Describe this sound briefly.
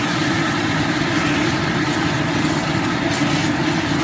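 Marinated chicken pieces frying in a hot steel wok, sizzling steadily as they are turned with chopsticks, over a steady low hum.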